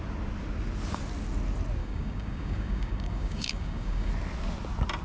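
Steady low outdoor rumble with a few sharp clicks and taps, about one, three and a half and five seconds in, from a spinning rod and reel being handled.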